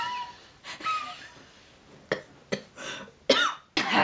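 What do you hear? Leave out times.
A woman laughing in several different styles, one after another.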